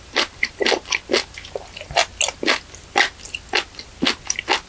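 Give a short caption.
Close-miked chewing of raw spoon worm sashimi.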